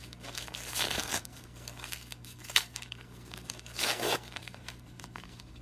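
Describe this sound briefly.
Christmas wrapping paper being torn and crinkled by hand while a small wrapped gift is unwrapped, in irregular short bursts, over a low steady hum.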